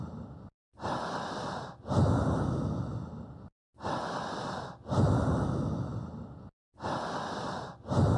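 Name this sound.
breathing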